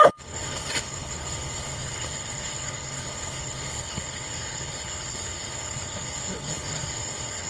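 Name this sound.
dog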